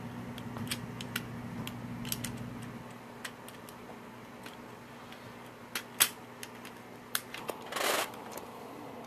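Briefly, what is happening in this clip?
Small plastic robot-kit parts clicking and tapping as they are handled and fitted together: scattered light clicks, a few louder ones, over a faint steady low hum.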